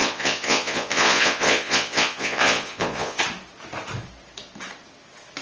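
Tarot cards being shuffled by hand: a quick run of card slaps and flicks for about three and a half seconds, then a few scattered clicks.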